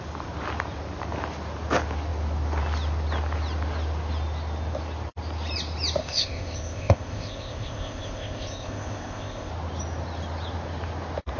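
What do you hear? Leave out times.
Footsteps on sandy shore ground, faint and irregular, over a low steady rumble.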